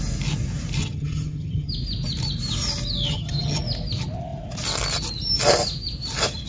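Small birds chirping in quick runs of short, falling notes, with several short scrapes of a steel spoon spreading batter across an iron wok; the loudest scrape comes just before the end.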